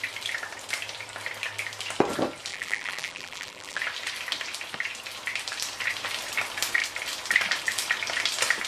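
Oil sizzling in a pan, with many small irregular crackles and pops.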